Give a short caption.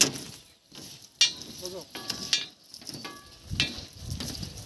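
Footsteps knocking and clattering on the deck of a cable suspension footbridge.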